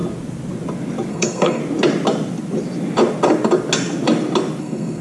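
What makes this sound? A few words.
headlight bulb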